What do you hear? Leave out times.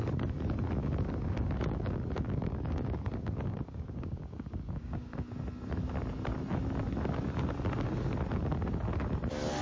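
Motorcycle engine running steadily while riding, under heavy wind buffeting on the microphone. The engine note rises slowly in a couple of places as it speeds up.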